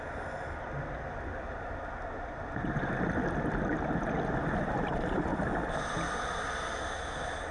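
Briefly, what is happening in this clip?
Scuba diver breathing underwater through a regulator.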